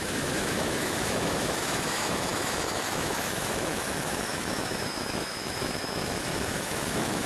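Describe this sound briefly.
A Radjet model's 3800kv brushless electric motor spinning a small 5x5 propeller at high revs, heard through its onboard keyfob camera.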